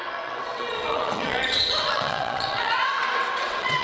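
Volleyball rally in a sports hall: players' calls and shouts, with sharp smacks of the ball being hit, the last a spike near the end, all echoing in the hall.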